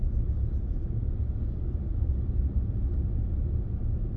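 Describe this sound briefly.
Outdoor ambience dominated by a steady low rumble with no speech.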